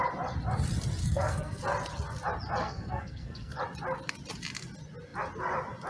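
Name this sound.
dog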